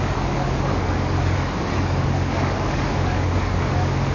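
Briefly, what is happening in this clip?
Tour boat's engine running steadily under way, a constant low hum, with a steady rush of wind and water over it.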